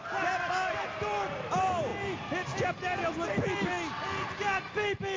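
Excited voices shouting and yelling over one another, with a few dull thuds of bodies hitting the wrestling ring mat.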